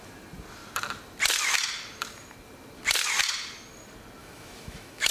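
Photographers' still cameras clicking during a posed group photo: several shutter releases with film winding, in short clusters about every second or two.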